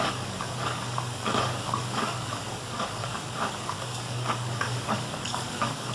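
Close-up chewing of crunchy ginger nut biscuits: irregular small crunches and mouth clicks, over a steady low hum.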